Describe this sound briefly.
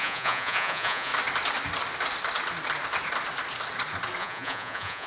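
Congregation applauding right as the final piano chord ends.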